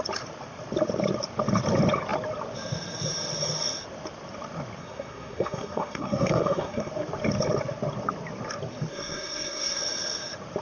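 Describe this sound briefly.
A scuba diver breathing underwater through a regulator.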